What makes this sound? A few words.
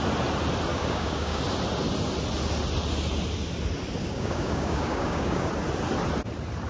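ocean waves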